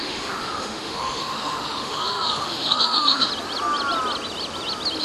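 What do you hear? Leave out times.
Birds calling.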